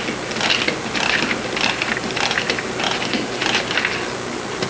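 Ratchet clicks of an Ansonia 8-day time-and-strike clock movement as its mainspring is wound up all the way with a hand winder on the winding arbor: the click pawl snaps over the ratchet-wheel teeth in small bursts about twice a second.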